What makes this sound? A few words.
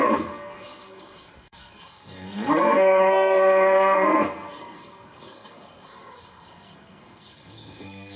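cow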